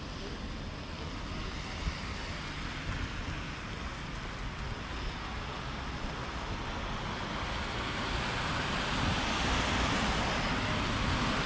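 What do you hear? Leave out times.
Wet-street ambience in the rain: a steady wash of noise from rain, tyres on the wet road and wind buffeting the microphone, growing louder.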